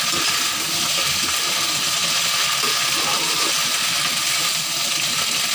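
Chopped okra sizzling in hot mustard oil in a metal kadhai while a perforated metal spatula stirs it, scraping and clicking against the pan now and then.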